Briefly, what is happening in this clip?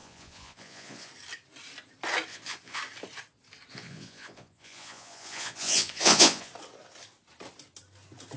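Building work on a timber frame: irregular knocks, taps and scraping of tools and timber being handled. There are a few louder spells of clatter.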